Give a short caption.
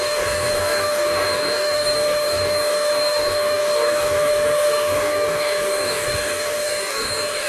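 Earlex HVLP spray system's turbine running steadily, a blowing whine with two steady tones, while a polyurethane top coat is sprayed from the gun.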